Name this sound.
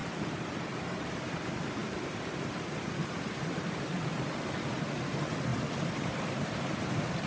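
waterfall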